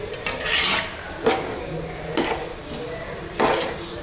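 A flat metal spatula stirring rice through watery biryani masala in a cooking pot. It scrapes and clinks against the pot several times, with the loudest knock near the end.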